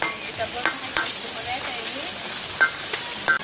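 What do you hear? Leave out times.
Long metal spatula knocking and scraping against the sides of an aluminium karahi as a tomato and fish curry is stirred.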